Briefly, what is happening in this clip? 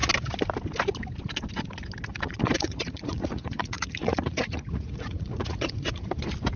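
Close-up eating noises as raw sea urchin is eaten: irregular wet lip smacks, slurps and clicks.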